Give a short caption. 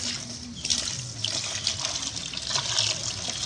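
Ferric chloride etchant sloshing and washing back and forth in a plastic basin as it is rocked to etch copper circuit boards.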